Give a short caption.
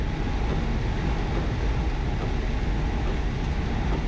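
Cabin noise of a 2009 Subaru WRX S at speed on a wet track: the turbocharged flat-four engine is pulling hard under a steady low rumble of road and tyre noise. The car speeds up to about 60 mph.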